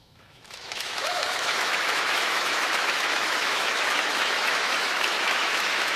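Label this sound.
audience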